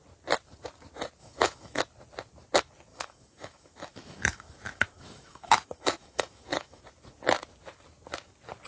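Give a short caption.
A person biting and chewing pieces of chalk.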